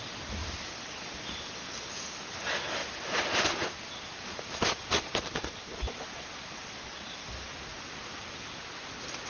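Camping gear being handled and packed away: fabric rustling and a few sharp clicks and knocks from a folding camp chair's metal frame, over a steady background hiss.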